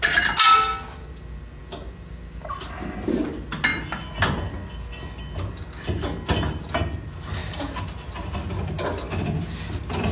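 A rubber V-belt being worked by hand onto the drive pulleys, with rubbing, shuffling and light knocks against the metal pulleys and frame. About half a second in comes one sharp metal clink that rings briefly, the loudest sound.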